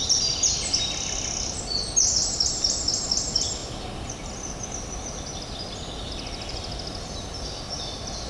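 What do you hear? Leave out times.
Woodland songbirds singing.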